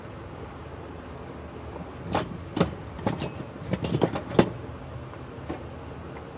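Steel case of an Avaya G350 Media Gateway being handled and pried at its lid, giving a quick run of sharp metallic clicks and knocks in the middle, the last one the loudest.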